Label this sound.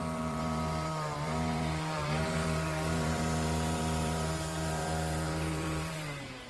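motorcycle engine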